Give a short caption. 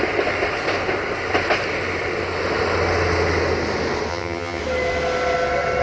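Horn of the LDH 80-0532-4 diesel-hydraulic locomotive.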